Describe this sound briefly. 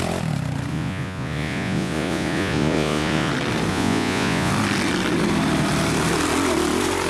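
Motocross bikes racing through a dirt-track corner, several passing one after another, their engine notes repeatedly rising and falling as the riders rev, shift and back off.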